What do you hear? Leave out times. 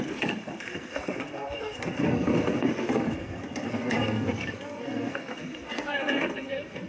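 Children talking and calling out over one another, with scattered knocks and scrapes as a canoe hull is dragged and pushed into the water.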